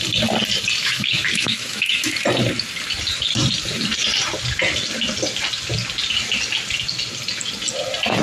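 Metal spoon stirring dumplings slowly through a pot of yogurt: liquid sloshing with irregular light clicks and scrapes of the spoon against the pot, and one louder stroke near the end.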